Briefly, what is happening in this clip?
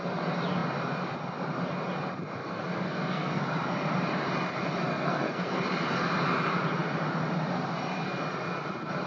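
Airbus A321-211 jet airliner's CFM56 turbofan engines running at taxi power as the aircraft rolls along the taxiway: a steady low rumble with a faint high whine.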